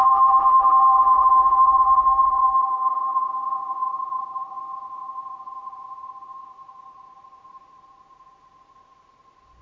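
Sampled celesta chord ringing out through a very long, heavily modulated plate reverb set to about 16 seconds, the held pitches fading steadily away over about eight seconds into near silence.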